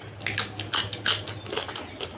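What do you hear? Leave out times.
Close-up eating sounds: soft chewing of hand-fed rice congee.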